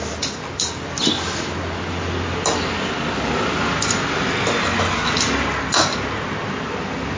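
Scattered light taps and clicks as a cat bats a small ball hanging on a string, the sharpest about six seconds in, over a faint low hum.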